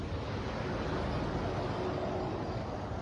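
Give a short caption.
Cars driving slowly past at close range, their engines and tyres heard through steady wind noise on the microphone.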